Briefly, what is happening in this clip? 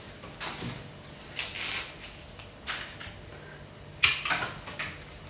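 Foliage sprigs and flower stems being handled and worked into a basket arrangement: scattered soft rustles and light clicks.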